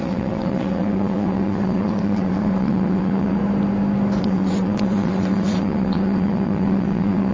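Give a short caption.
Steady mechanical hum from a running room appliance, even in pitch and level, with a few faint clicks.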